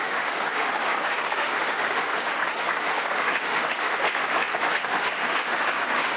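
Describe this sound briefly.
Audience applauding: dense, even hand-clapping that starts abruptly and keeps up steadily.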